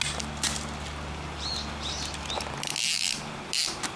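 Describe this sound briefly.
A hammer striking a metal tent peg down into gravel.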